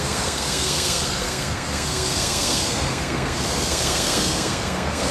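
Steady hiss of a Toei 6300-series subway train standing at the platform with its doors open, swelling and easing gently about every second and a half.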